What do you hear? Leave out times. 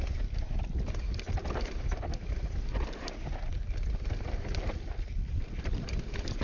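Mountain bike descending a dirt trail at speed: steady wind rumble on the bike-mounted microphone, tyres running over dirt, and frequent clacks and rattles from the bike as it goes over bumps.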